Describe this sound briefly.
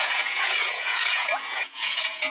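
A long metal spoon stirring pani puri masala into water in a metal pot, scraping round the inside with sharp clinks against the pot.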